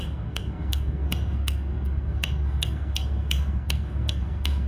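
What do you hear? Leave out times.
Fish popping and smacking at the water's surface as they take floating food.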